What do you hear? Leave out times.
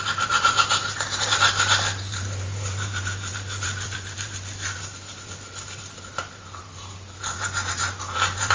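Battery-powered toothbrush brushing teeth.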